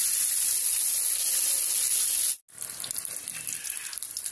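Hot oil sizzling around boiled eggs frying in a stainless steel pan, a steady hiss. About two and a half seconds in it cuts off abruptly and comes back quieter, with scattered crackles and pops.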